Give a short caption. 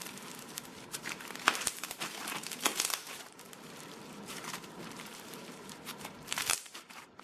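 Slime being stretched and kneaded by hand: a soft white glue slime with an old, hardened yellow slime being worked into it, giving faint, irregular crackles and sticky clicks as it pulls apart and folds.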